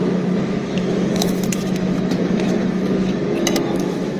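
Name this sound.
street traffic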